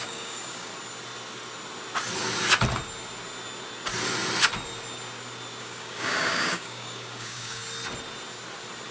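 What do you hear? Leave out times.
Vacuum cleaner running steadily with a constant motor whine, its dusting-brush nozzle on the wand sucking at a quilt and a person's face.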